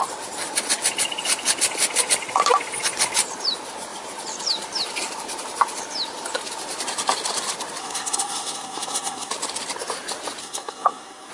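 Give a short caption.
Quick, faint scratchy taps of a wooden stick crushing flowers and berries inside a bamboo tube.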